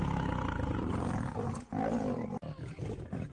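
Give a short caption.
A lion and a tiger roaring repeatedly in a continuous, overlapping din.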